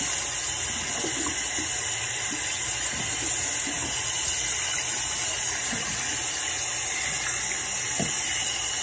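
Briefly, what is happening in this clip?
Bathroom sink faucet running in a steady stream, the water splashing over cupped hands into the basin.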